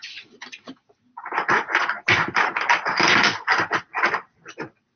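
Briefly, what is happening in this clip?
LEGO bricks clattering and clicking as hands handle and rummage through the small plastic pieces on a table, in irregular bursts of rattling and rustling.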